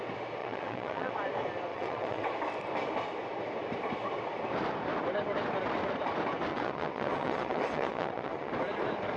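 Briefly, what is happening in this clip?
Moving Indian Railways express passenger train heard from on board its coaches.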